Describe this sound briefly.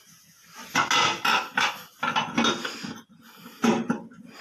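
Clinks and knocks of microwave turntable parts being handled and set in place in the cavity.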